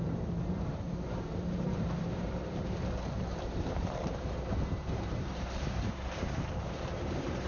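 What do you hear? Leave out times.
UAZ off-road vehicle driving along a rough dirt track.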